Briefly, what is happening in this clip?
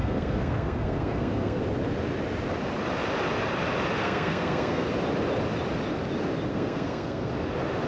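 Wind rushing over a helmet camera's microphone under an open parachute canopy during the descent: a steady, loud noisy rush.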